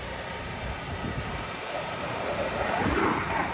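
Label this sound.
jet aircraft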